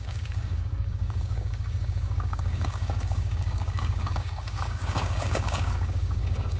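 A vehicle engine running steadily with a low, evenly pulsing rumble while the boat trailer rolls down the stony bank on a tow strap, with gravel crunching under its tyres. A short bright tone sounds near the end.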